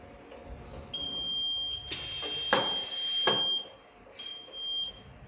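EJH-14 conveyor metal detector's alarm buzzer sounding a steady high-pitched tone, once for about two and a half seconds and again briefly about a second later, signalling metal contamination detected in a soap bar. Midway through the first tone there is a loud burst of hissing noise with two sharp knocks.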